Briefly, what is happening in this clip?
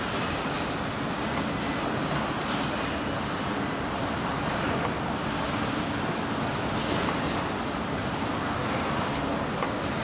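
Steady machinery noise of a car-body assembly line: an even, dense rushing din with a faint constant high whine.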